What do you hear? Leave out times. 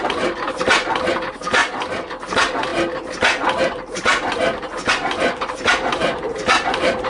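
1912 Hornsby 6 hp Type L hot-bulb oil engine running steadily.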